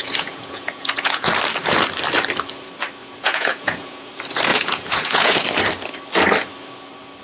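Clear plastic zip-lock bag crinkling as it is opened and rummaged through, with the metal split key rings inside it clinking against one another, in several irregular bursts.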